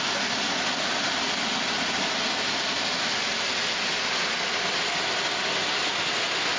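Steady, even hiss of steam escaping from a GWR 64XX-class steam locomotive standing in steam, close to the cab.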